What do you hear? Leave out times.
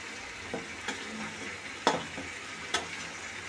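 Onions frying in oil in a kadai with a steady sizzle, while a metal spatula repeatedly clinks and scrapes against a steel plate and the pan as raw chicken pieces are pushed in.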